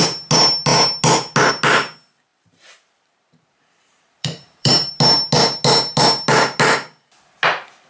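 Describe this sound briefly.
Hammer blows on plywood uprights, driving them onto 6 mm mild steel rods.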